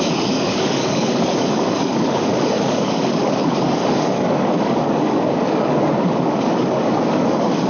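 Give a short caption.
JR 201 series electric commuter train passing close by, its wheels clattering over the rails.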